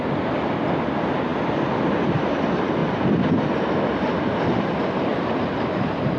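Tohoku Shinkansen high-speed train passing at speed along an elevated viaduct: a steady rushing noise.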